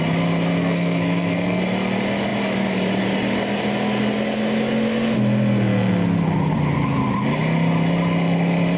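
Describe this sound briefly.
Chevrolet 305 small-block V8 of a bomber-class stock car, heard from inside the cockpit, running hard through a race.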